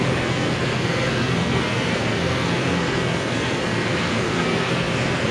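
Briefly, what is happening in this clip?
Steady, loud mechanical roar of hot-air balloon inflation: engine-driven inflator fans running, with a steady low hum, as the balloons are filled for launch.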